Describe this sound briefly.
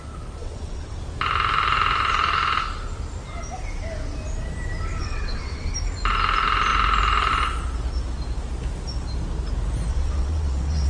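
Lesser spotted woodpecker drumming on a branch.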